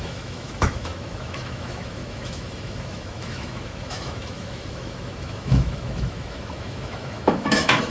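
Starch-coated potato pieces deep-frying in a large wok of oil: a steady sizzle of bubbling oil. A few metal knocks and clatters from the stirring ladle cut through it, a sharp one about a second in and a louder cluster near the end.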